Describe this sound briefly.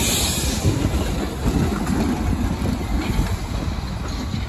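An R68 New York City subway train pulls into the station and brakes to a stop, its wheels running loudly over the rails as it passes. A falling whine comes as it slows, and two brief sharp high sounds come later in the stop.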